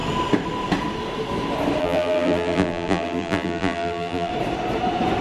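R143 subway train pulling out of the station, its electric traction motors whining with a pitch that rises slightly as it gathers speed. The wheels click over the rail joints.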